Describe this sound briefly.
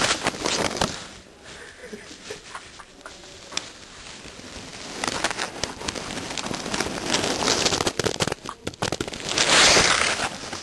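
Two young men laughing hard at length, in irregular loud, crackly bursts.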